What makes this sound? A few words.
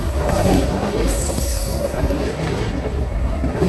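freight train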